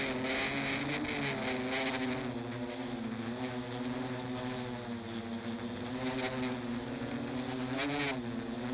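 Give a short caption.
A micro hexacopter's six small brushless outrunner motors (Turnigy 1811, 2900kv) and propellers whining in flight, heard close up from a camera on the frame. The pitch wavers up and down with throttle changes, with a few brief rushes of noise.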